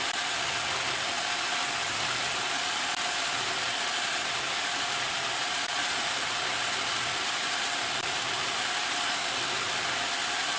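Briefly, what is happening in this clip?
Homemade electric coconut grater running steadily, its motor whirring while a coconut half is pressed against the spinning grater blade, scraping out the meat.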